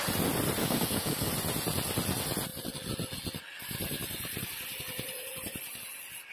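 Handheld angle grinder running against a welded joint on a stainless steel handrail, grinding and polishing the weld smooth with a flap disc and a polishing wheel. It is a loud, steady grinding hiss that starts abruptly just after the start and changes in tone about two seconds in.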